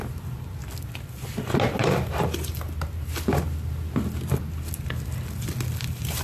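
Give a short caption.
Sticky fluffy slime (glue, shaving cream and borax) squelching and smacking as hands knead it and scrape it up in a plastic tub, in scattered irregular squishes.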